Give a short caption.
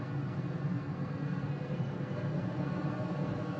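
Trane commercial rooftop HVAC unit running in heating mode, its blowers and gas burners firing: a loud, steady mechanical hum.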